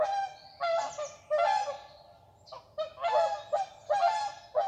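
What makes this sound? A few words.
goose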